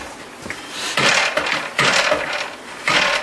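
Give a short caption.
A new Bosch 12-inch glide miter saw being worked by hand with the motor off: about eight short scraping, sliding clunks of its metal parts in quick succession.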